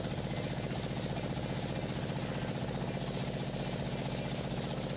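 Small wooden motorboat's engine running steadily at cruising speed, a loud, even drone with a fast regular beat.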